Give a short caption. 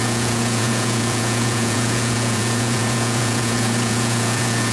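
Towing motorboat's engine running steadily at speed, a constant low hum, over the rush of water and wind.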